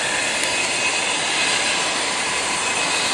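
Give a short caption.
Turbine engine of a Bell TH-57 Sea Ranger helicopter running on the ground.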